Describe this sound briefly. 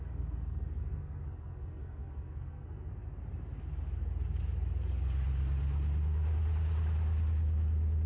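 Ford Raptor pickup driving a rough off-road trail: a steady, deep engine and drivetrain rumble that swells and eases with the throttle.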